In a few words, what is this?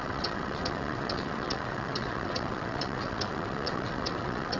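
cuckoo clock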